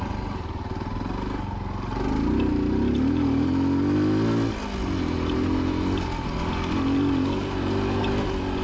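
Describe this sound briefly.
Rieju Marathon Pro 125 enduro motorcycle's 125 cc engine running.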